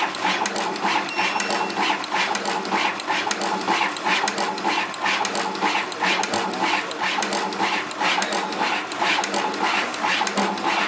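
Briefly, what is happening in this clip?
SMT pick-and-place machine running in high-speed mode, its placement head shuttling between the tape feeders and the LED board: a steady, rapid mechanical clicking over a running motor sound.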